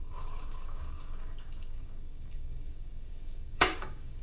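Apple juice making small liquid trickling and dripping sounds, with one sharp click about four seconds in, over a low steady hum.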